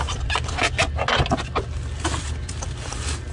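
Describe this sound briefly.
Cardboard box and packaging being handled and pulled open.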